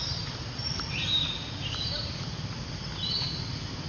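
Outdoor ambience: a steady low rumble with a few short, high chirps scattered through it.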